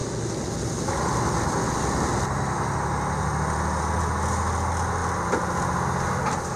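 Cab noise inside a 2007 toter home truck on the move: the engine's steady drone with tyre noise from the wet road. A steady low engine hum settles in about two seconds in and holds until near the end.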